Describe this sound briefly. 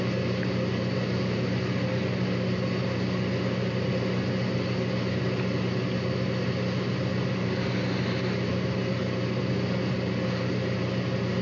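Steady low mechanical hum, unchanging throughout.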